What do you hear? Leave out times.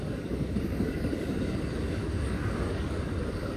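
Amtrak passenger cars rolling past at a station platform.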